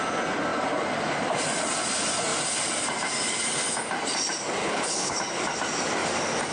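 Kintetsu 12200 series limited-express electric train approaching and then running past close by, with a steady rumble and repeated clicks of the wheels over rail joints. A high steady wheel squeal comes in during the second half.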